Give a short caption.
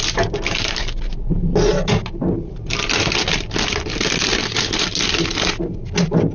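Thin plastic sheet crinkling as it is handled and cut into a circle with scissors, in stretches of rustle and snipping broken by short pauses.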